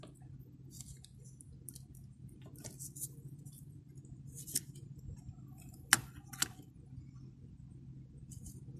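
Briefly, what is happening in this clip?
Irregular light metallic clicks and clinks of a 10 mm wrench working a car battery terminal loose.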